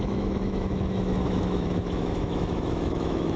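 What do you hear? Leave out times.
Supercharged alcohol big-block Chevy engine of a front-engine dragster running at low revs as the car slows after its pass, heard from the cockpit as a loud drone whose pitch slowly falls, over a steady rushing noise.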